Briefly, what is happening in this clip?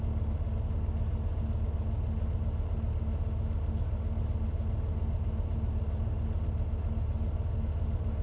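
Heavy truck's diesel engine idling steadily while its air compressor charges the brake reservoirs toward cut-out pressure.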